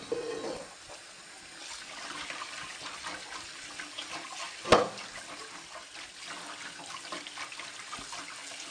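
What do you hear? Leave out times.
Kitchen tap running cold water onto cooked spaghetti in a plastic colander in a stainless-steel sink, rinsing it to stop the cooking, with hands tossing the wet pasta. A few sharp knocks stand out over the steady running water.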